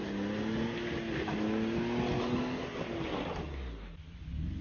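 Off-road 4x4 engine held at raised revs under load as the vehicle is eased up onto a trail, then easing off about three seconds in.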